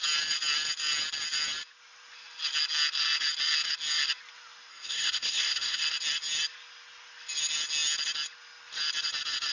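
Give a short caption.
Turning tool cutting the outside of a spinning willow bowl blank on a wood lathe.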